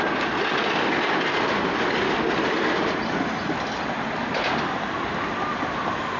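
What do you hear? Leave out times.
A tram running on curved track.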